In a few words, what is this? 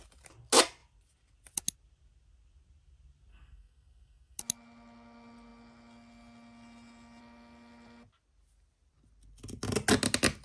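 thermal printer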